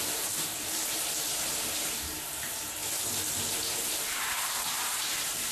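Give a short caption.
Shower running: water spray hissing steadily, with many brief splashes and a level that rises and falls a little.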